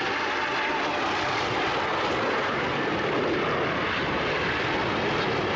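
Jet noise from the Frecce Tricolori's Aermacchi MB-339 trainers flying their display: a loud, steady rush of engine sound.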